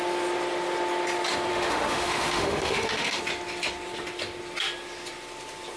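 Stopped 415 series electric train humming steadily while its doors slide shut, with a rush and a thud about two and a half seconds in and a few sharp clicks after; the surroundings grow quieter once the doors are closed.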